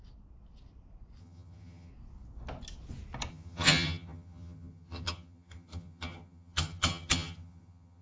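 Small metal clicks and knocks as a brass nut block and its screw are handled in a steel bench vise. The clicks are scattered, the loudest about halfway through, with two more sharp ones near the end.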